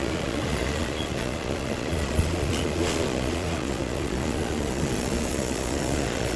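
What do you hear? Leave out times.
Double-stack intermodal freight train's loaded well cars rolling past: a steady noise of steel wheels on rail, strongest in the low end, with a few sharp clacks.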